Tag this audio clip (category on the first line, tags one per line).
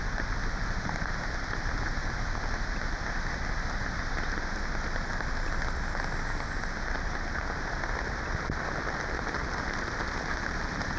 Soundscapes > Nature
nature
field-recording
soundscape
natural-soundscape
alice-holt-forest
modified-soundscape
artistic-intervention
Dendrophone
weather-data
raspberry-pi
data-to-sound
sound-installation
phenological-recording